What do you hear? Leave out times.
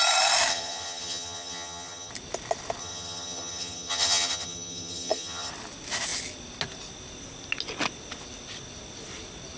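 Dry rice poured from a bottle into a lightweight metal camping pot.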